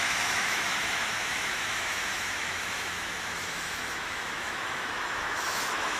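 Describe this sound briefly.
Street traffic on a wet road.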